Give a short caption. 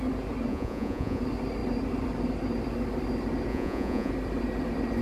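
Steady low mechanical drone of a moored ferry's machinery.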